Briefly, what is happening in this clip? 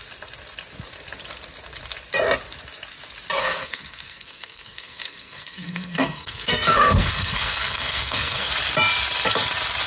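Food sizzling and frying in hot oil in a cooking pot, with stirring.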